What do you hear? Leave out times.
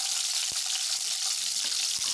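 Whole shallots frying in hot oil with whole spices in a kadai: a steady sizzle with scattered small pops and clicks.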